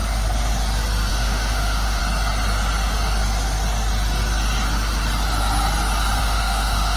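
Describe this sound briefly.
Electric heat gun running steadily, its fan blowing hot air onto a plastic car bumper, with a constant low hum under the rush of air.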